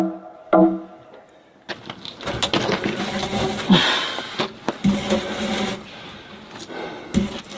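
Two heavy hammer blows on a log post in the first second, each a sharp knock with a short ring. Then quieter shuffling and soft footfalls.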